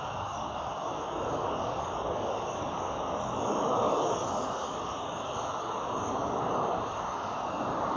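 Jet airliner engine noise, a steady rush that swells a little about three and a half seconds in.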